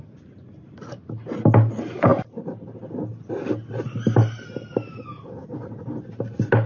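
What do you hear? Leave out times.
Handling sounds of solid pine blocks and a steel ruler on a wooden tabletop: irregular knocks as blocks are set down and moved, with scrapes and rubs of the ruler and pen sliding across the wood.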